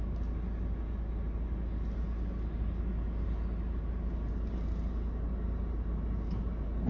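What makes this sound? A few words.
wind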